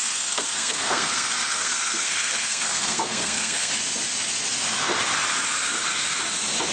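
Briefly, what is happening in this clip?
16A class Garratt steam locomotive in steam, hissing steadily from its cylinders and running gear.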